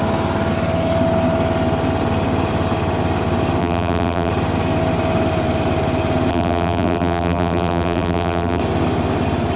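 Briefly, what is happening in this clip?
Husqvarna Rider 970 ride-on mower engine running steadily as the cutting deck is lowered and raised and the blades engaged.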